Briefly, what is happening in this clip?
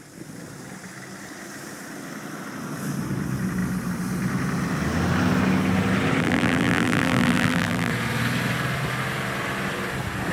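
Nissan Patrol off-road SUV's engine running under load as it drives through a shallow river, with water splashing and churning around it.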